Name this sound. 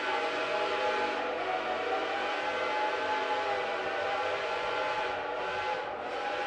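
steam whistle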